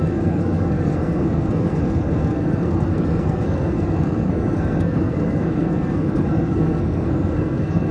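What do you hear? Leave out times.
Steady cabin noise of an Airbus A321 in climb: an even, low roar from its two IAE V2533-A5 turbofans and the air rushing past the fuselage, with faint steady whines on top.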